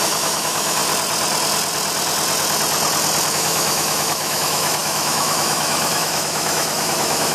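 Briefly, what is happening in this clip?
John Deere 40 crawler bulldozer's two-cylinder gasoline engine running steadily, freshly started.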